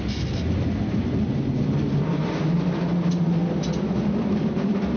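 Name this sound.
rail car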